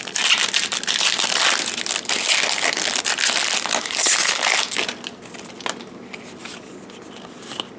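Foil wrapper of a Yu-Gi-Oh! booster pack crinkling and tearing as the pack is ripped open, for about five seconds, then only a few light clicks.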